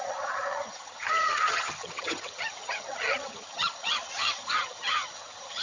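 A run of short, high, rising-and-falling animal calls, repeated about two or three times a second, beginning about a second in and stopping near the end, over a steady wash of water noise.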